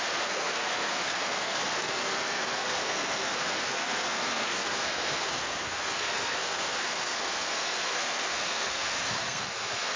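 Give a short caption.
Heavy wind-driven tropical downpour from the remnants of a tropical cyclone.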